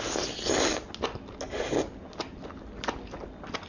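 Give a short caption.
Close-miked chewing of rice and marinated beef bulgogi: a steady run of small wet clicks and smacks. There are a few louder noises.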